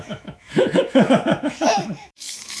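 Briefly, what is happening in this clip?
Baby laughing hard.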